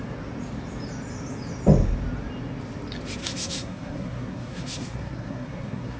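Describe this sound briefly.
A steady low hum of room tone.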